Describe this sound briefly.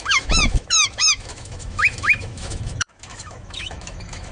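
Rose-ringed parakeets and budgerigars fighting.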